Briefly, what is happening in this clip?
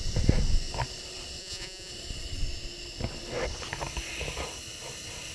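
Zip-line trolley pulleys running along the steel cable, a steady high hiss with a faint whine, mixed with wind rushing past.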